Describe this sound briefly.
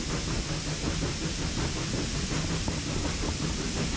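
Heritage steam train under way, heard on board: the coach rumbles and rattles on the rails.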